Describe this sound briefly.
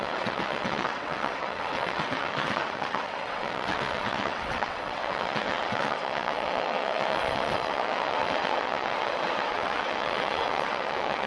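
Freight train of loaded double-deck car-transporter wagons passing close by, its wheels clicking rapidly over the rail joints amid a steady rumble.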